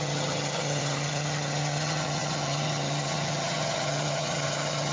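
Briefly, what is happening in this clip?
John Deere tractor's diesel engine running wide open under heavy load as it drags a weight-transfer pulling sled, a loud, steady drone held at one pitch throughout.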